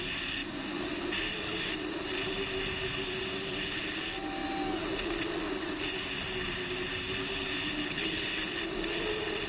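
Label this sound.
wind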